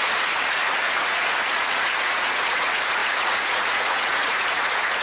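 Audience applauding steadily in a large room.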